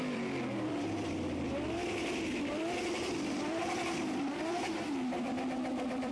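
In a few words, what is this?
truck engine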